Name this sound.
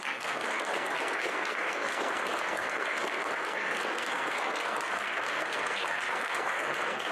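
applause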